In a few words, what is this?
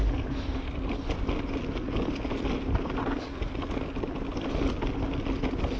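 dog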